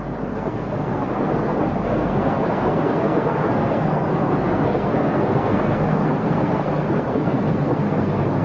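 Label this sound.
rushing noise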